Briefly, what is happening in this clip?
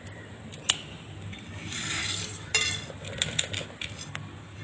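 Scattered quiet clinks and taps against a steel serving plate, coming at irregular intervals.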